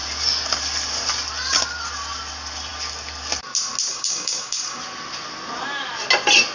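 Soft handling sounds of steak being rubbed in a steel bowl, then a gas range burner's spark igniter clicking five times in about a second, about four clicks a second, as the burner lights.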